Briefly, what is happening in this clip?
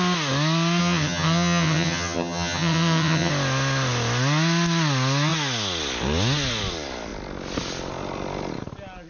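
Chainsaw cutting oak limbs, its engine revving up and dropping back again and again.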